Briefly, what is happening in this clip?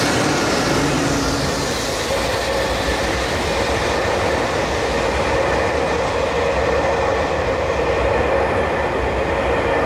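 Freight electric locomotive hauling a rake of new commuter cars on a delivery run, approaching out of a tunnel and passing close.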